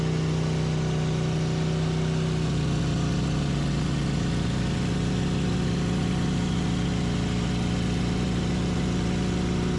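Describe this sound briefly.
Sawmill engine running steadily.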